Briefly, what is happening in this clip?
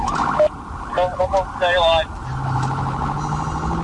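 Police car siren sounding throughout, breaking into fast warbling yelps a few times, over constant road noise from a pursuing cruiser.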